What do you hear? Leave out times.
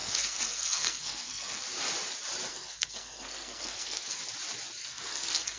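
Woven plastic feed sheet and sacks rustling and crinkling as a heap of poultry feed pellets is shaken and turned by hand to mix in sugar, the pellets shifting and sliding. A steady rustling hiss with scattered crackles.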